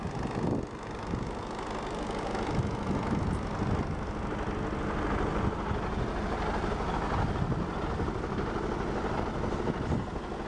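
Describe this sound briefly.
Mercedes-Benz Actros 2545 tractor unit's diesel engine idling steadily.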